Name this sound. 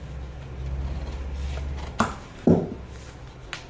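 knock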